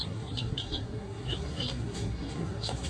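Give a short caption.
Baby chicks peeping.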